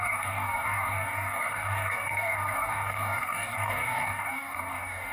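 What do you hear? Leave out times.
Motor and propellers of a radio-controlled model ship running steadily under way, with water rushing along the hull, picked up by the camera riding on its deck.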